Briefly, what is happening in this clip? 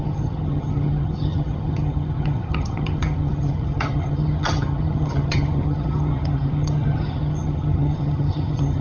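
Small plastic clicks and taps as a Nendoroid figure is handled and pressed onto its clear plastic display stand, with a few sharp clicks standing out over a steady low hum.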